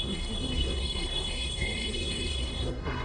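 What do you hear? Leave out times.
Bus engine rumbling low and steady in slow traffic.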